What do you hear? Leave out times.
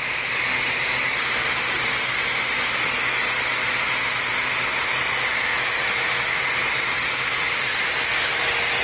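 Festool angle grinder with a flap disc sanding the cut end of a wooden board.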